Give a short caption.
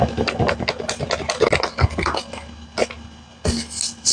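Paper crinkling and crackling as a handmade paper blind bag is handled and opened.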